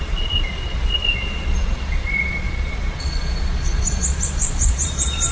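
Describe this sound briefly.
Forest ambience: birds whistling and chirping over a low steady rumble.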